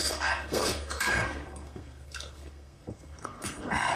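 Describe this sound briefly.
A person eating close to the microphone: irregular short bursts of chewing and breathing over a low steady hum.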